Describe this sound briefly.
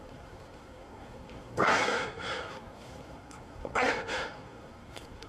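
A man's forceful breathing under exertion, as in lifting reps.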